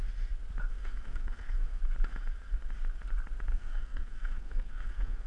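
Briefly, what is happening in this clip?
Wind rumbling on a head-mounted camera's microphone, with scattered small knocks and rustles of movement over grass.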